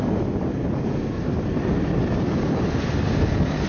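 Wind buffeting the microphone as a steady low rumble, mixed with the engines of two 4x4 SUVs driving by.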